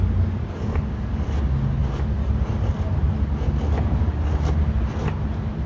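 Fixed-blade knife shaving curls down a stick of wood to make a feather stick: short scraping strokes, roughly one a second, over a low steady hum.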